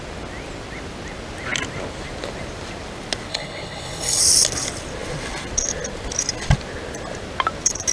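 A baitcasting reel's spool whirs as a cast pays out line, a rising hiss that ends in a sharp click about four and a half seconds in. Several softer clicks and short reel whirs follow.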